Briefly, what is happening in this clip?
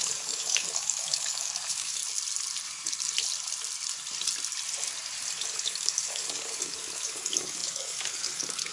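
Water running from a bathroom tap and splashing into a sink basin as the stream falls over a 3D-printed plastic Coanda screen filter held under it: a steady splashing hiss.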